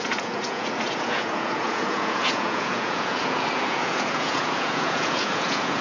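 Steady rushing noise with a few faint, short clicks scattered through it.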